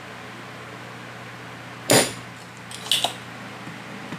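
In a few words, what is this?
desoldering pump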